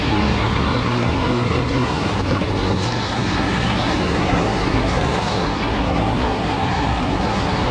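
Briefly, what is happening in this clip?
Racing kart's nine-horsepower engine running at speed, its whine rising and falling again and again as it speeds up and slows, over a steady low rumble.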